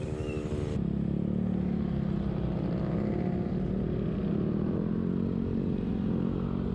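Motor scooter engine running steadily with an even hum; about a second and a half in the sound changes abruptly to a louder, steadier engine note.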